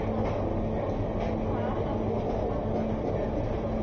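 Steady low hum of a busy shop interior, with indistinct chatter of people and a few light clicks.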